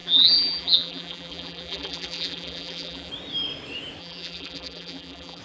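Male blue-and-white flycatcher singing: a loud, clear whistled phrase near the start, followed by softer whistled notes and quick buzzy trills.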